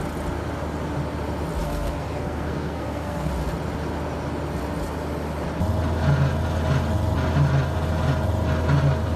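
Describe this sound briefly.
Kubota SVL75-2 compact track loader's diesel engine running while its hydraulic auger bores into red clay.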